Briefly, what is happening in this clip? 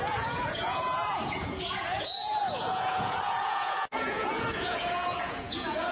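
Live game sound of an indoor basketball game: the ball bouncing on the hardwood court, sneakers squeaking and players' voices, over a steady gym din.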